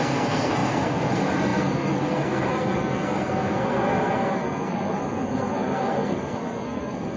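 Airplane passing overhead, a steady engine drone and rush of air that slowly fades as it flies away.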